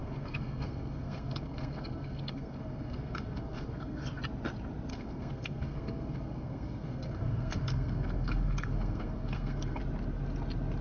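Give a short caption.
Close-up biting and chewing of a crispy chicken sandwich topped with crunchy corn nuts. Many small sharp crunches run through the chewing over a low steady hum.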